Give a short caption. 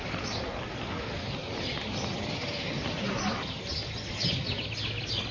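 Birds chirping in short calls over steady outdoor background noise.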